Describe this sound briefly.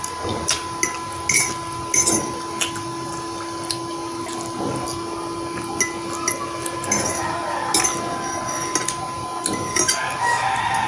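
Metal fork clinking and scraping against a plate in scattered sharp taps while noodles are eaten, over a faint steady hum.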